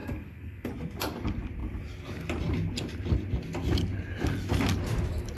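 Scattered clicks and light metal knocks from an elevator door's hanger rollers and operator linkage being handled by hand, the sharpest about a second in, over a steady low hum.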